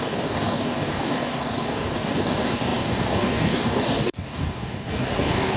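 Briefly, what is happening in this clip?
Express train running at speed through a station, heard from on board: a loud rush of wheels clattering over the rails.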